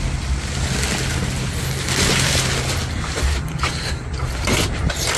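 A steady low mechanical hum over a faint noisy background. The hum fades out a little past halfway, and a couple of light knocks come near the end.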